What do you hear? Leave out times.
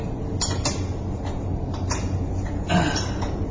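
Scattered sharp metal clinks and taps of hand tools working a steel pipe fitting, over a steady low machinery hum.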